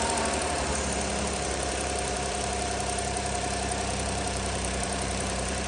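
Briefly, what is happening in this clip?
A GM pickup truck's engine cranks and starts, flares briefly.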